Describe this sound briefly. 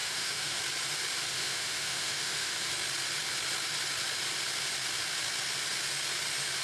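Home-built turbocharger jet engine (gas turbine) running steadily: a loud, even rushing hiss with a thin high whine held on top.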